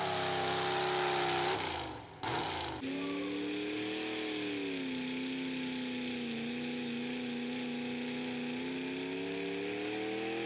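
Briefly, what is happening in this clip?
Modified 4x4 pickup truck engines under full load pulling a weight-transfer sled. The first runs high and steady.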